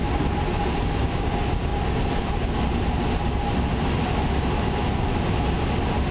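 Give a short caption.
Steady rush of air over an engineless glider's canopy and fuselage as it glides low on final approach.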